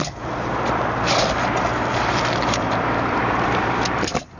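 Pneumatic coil roofing nailer shooting nails into asphalt shingles: a couple of sharp shots at the start and a quick run of four or five shots near the end. In between there is a steady low hum with noise.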